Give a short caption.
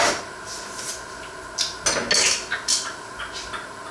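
Dishes, pots and cutlery being handled.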